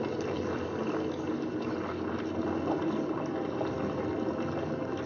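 Mr Fog Switch disposable vape drawn on in a long pull, its coil crackling and bubbling steadily as the e-liquid vaporizes, followed by the vapor being breathed out.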